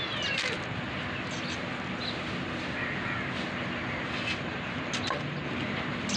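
A weak kitten gives a short, thin mew near the start over a steady low background hum. A single sharp click about five seconds in is the loudest sound.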